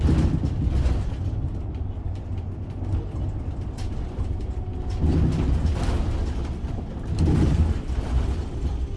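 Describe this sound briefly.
Scania OmniLink three-axle city bus with a biodiesel engine, heard on board while driving: a steady low engine rumble with a drivetrain whine that rises and falls as the bus speeds up and slows. Several sharp knocks and thumps break through.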